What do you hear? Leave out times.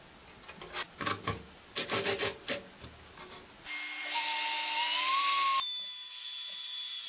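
Clicks and clacks of hard plastic jig parts and knobs being handled and tightened.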